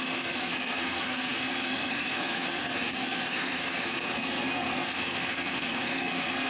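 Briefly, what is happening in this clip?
Horizontal band sawmill running steadily, its band blade cutting lengthwise through a neem log.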